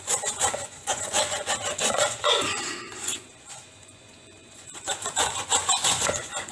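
Long kitchen knife cutting the spiky skin off a whole pineapple against a wooden chopping board: quick scraping, slicing strokes, which stop for about a second and a half midway and then start again.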